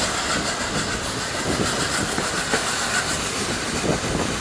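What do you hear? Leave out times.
Steam-hauled train running, heard from a carriage window: steady rail and wheel noise with clickety-clack over the joints.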